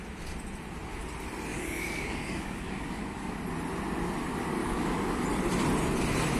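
Diesel engine of a cab-over tractor unit hauling a shipping container trailer, passing close by: engine and tyre noise build steadily and peak near the end. A motorcycle goes by first.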